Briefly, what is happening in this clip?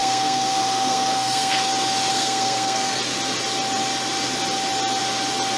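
Vacuum cleaner running steadily, a single steady whine over the rush of air, its hose nozzle passed over a cat's fur.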